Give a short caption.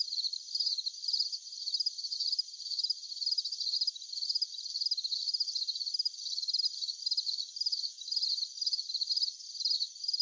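Insects chirping: a high-pitched, evenly pulsing chorus that keeps on without a break.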